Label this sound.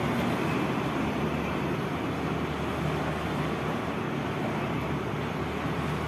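combine harvester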